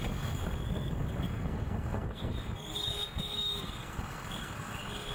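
Road traffic with a steady low rumble of engines and wind, heard from a moving vehicle. A vehicle horn honks twice in quick succession about three seconds in, and once more briefly near the end.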